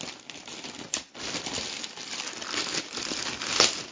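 Plastic poly mailer bag crinkling and rustling as it is handled and pulled open by hand, with a louder crackle near the end.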